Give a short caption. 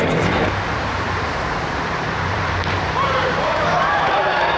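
Voices at a baseball game: chatter from spectators and players over ballpark ambience.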